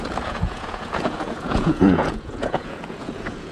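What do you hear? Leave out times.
Kona Satori mountain bike ridden over a dirt and gravel trail: a steady rolling noise of the tyres on loose ground, with many short rattles and knocks from the bike as it goes over bumps.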